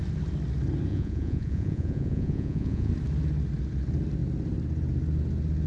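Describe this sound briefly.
ATV engine running steadily at low revs while the quad wades through deep water.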